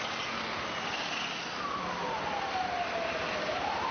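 An emergency-vehicle siren wailing, its pitch sliding slowly down through the second half and starting to rise again near the end, over a steady hiss of background noise.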